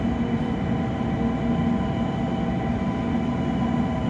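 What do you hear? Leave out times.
A 700 series Rail Star shinkansen trainset running slowly past the platform.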